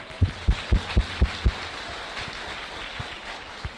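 Audience applause. In the first two seconds there is a quick run of about six low thumps on the handheld microphone.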